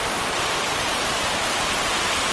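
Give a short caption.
A long string of firecrackers going off without a break, the bangs so rapid that they merge into a dense, steady crackle.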